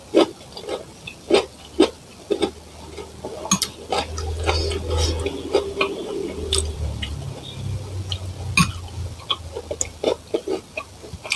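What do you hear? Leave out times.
Close-miked chewing of crunchy pickled cucumber (acar timun), a run of sharp crisp crunches with softer wet mouth sounds in between.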